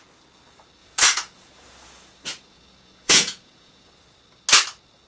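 Cybergun Desert Eagle CO2 airsoft pistol fired empty, with gas and no BBs: four sharp shots at uneven intervals, the last right at the end, with two fainter clicks in between. It sounds not very loud for a pistol of its size.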